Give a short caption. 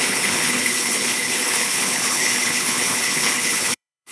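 Large vertical band saw running and cutting through a big log: a steady, loud whine and hiss.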